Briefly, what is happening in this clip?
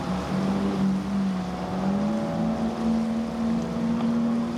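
Twin outboard engines of center-console powerboats running at speed, a steady drone over water spray and wind.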